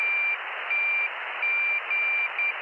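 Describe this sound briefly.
Morse code (CW) telemetry beacon from the Jugnu cubesat heard through a radio receiver: a single high tone keyed on and off in dots and dashes over steady receiver hiss.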